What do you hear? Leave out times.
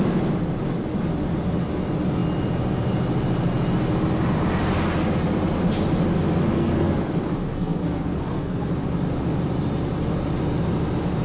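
600 hp Cummins diesel in a Kenworth K200 prime mover, heard from inside the cab, pulling steadily through the gears of an 18-speed Road Ranger manual gearbox, with the engine note stepping at each shift.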